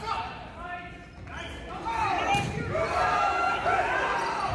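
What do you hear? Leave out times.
Indoor volleyball rally in an echoing gym.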